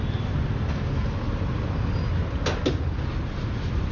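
Steady low rumble of background noise, with two sharp clicks about a fifth of a second apart roughly two-thirds of the way through.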